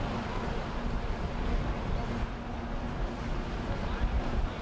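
Azimut 66 motor yacht passing under way: the low rumble of its diesel engines with a steady hum, and the rush of its bow wash, with wind buffeting the microphone.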